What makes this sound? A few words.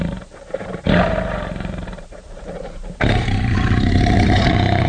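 tiger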